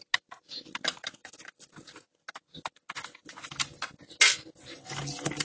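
Irregular small clicks and scratches of a screwdriver being handled and fitted to a screw in the plastic instrument-cluster surround of a Suzuki Mehran dashboard, with one sharper click about four seconds in.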